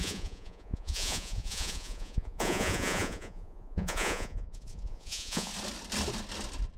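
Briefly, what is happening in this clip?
Copper pipe being handled and uncoiled: many light clinks, rattles and scrapes of the tubing.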